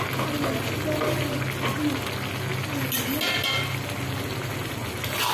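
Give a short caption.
A metal spatula stirring and scraping bhuna khichuri (rice and lentils) in a metal karahi, over faint sizzling from the pan.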